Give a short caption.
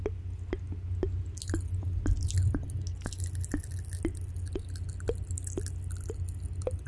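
Close-miked ASMR mouth sounds: many quick wet clicks and lip smacks.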